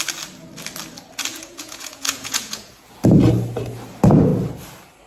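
Rapid clicking and clacking of a 3x3 speedcube being turned fast in a speedsolve, stopping about two and a half seconds in. Then two heavy thuds about a second apart, the first as the solved cube is put down on the mat.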